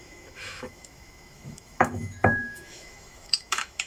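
Kitchen glassware or crockery being handled: two light clinks about two seconds in, the second ringing briefly, then a few small clicks near the end.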